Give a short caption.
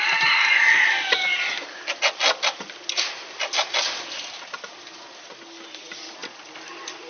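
Chickens clucking in rapid runs, with a few longer crowing calls.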